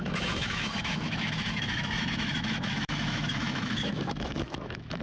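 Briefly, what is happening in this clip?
Wind rush and engine of a BMW S1000RR inline-four at speed, picked up by a bike-mounted GoPro, with heavy wind on the microphone.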